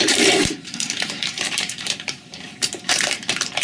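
Plastic wrapper crinkling in irregular bursts as a small individually wrapped cheesecake is unwrapped by hand, busiest at the start and again near the end, with a single light knock about half a second in.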